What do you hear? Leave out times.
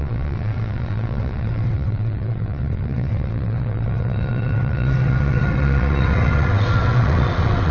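Diesel locomotives of a Canadian National freight train rumbling as they approach, growing slightly louder.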